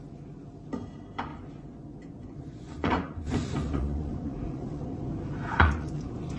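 Kitchen utensil knocks and clatter: a silicone spatula scraping and tapping against a pan and a glass baking dish, and the pan being set aside, with the loudest knock about five and a half seconds in, over a low steady hum.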